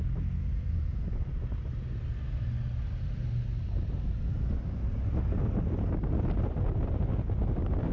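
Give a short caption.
Wind buffeting a helmet-mounted camera's microphone on a moving motorcycle, with the motorcycle's engine running underneath.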